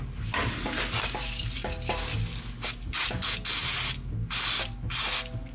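Light rubbing and handling noise with a few clicks, then, from about three and a half seconds in, several short bursts of pressurized spray hissing, each under a second long.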